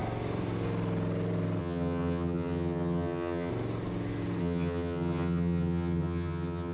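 A mud truck's engine running steadily under way, heard from inside the cab, with small shifts in pitch as the throttle changes.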